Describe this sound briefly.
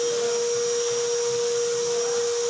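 Workshop machinery running: a steady, unwavering whine over a constant hiss.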